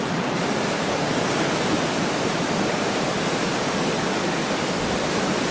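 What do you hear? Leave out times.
Steady wash of ocean surf breaking.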